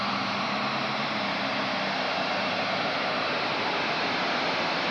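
John Deere super stock pulling tractor's engine at full power under load as it drags the weight sled, a loud steady roar.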